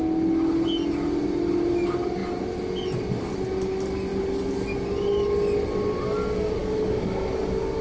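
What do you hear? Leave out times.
Electric train's traction motors whining, rising steadily in pitch as the train accelerates away from a station, over the rumble of wheels on the rails, heard from inside the car.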